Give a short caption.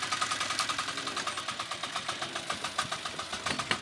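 A motocultor (walking tractor) engine running with rapid, even firing pulses.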